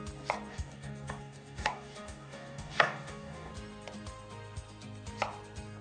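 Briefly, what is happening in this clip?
Chef's knife cutting red potatoes into quarters on a wooden cutting board.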